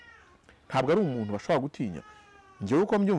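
A faint animal call in the background during a pause in the speech: one high, drawn-out cry that rises and falls, lasting about a second.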